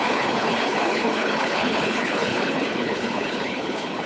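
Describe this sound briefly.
Freight train of steel coal gondolas rolling past, wheels clacking over the rail joints with a steady rumble.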